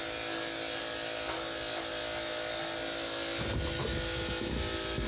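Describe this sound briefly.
Electric dog grooming clippers with a #7 blade running steadily with a buzzing hum while shaving the coat, with scattered light clicks.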